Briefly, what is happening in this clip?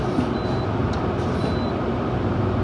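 Steady mechanical hum of an Okuma Genos L-200EM CNC lathe, with a constant mid-pitched whine and a low drone. Sharp irregular clicks and about a dozen very short high chirps sound over it.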